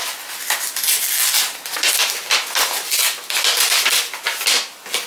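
Paper envelope being opened and a folded letter pulled out: irregular crisp crackling and rustling of paper, with a sharper crackle near the end.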